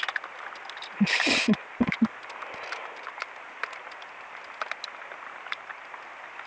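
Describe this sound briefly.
Light rain falling on lake water and a wooden canoe: a steady hiss with scattered drop ticks.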